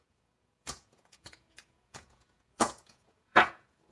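A deck of tarot cards being shuffled by hand: about five sharp snaps of the cards, with lighter ticks between them, the last two loudest.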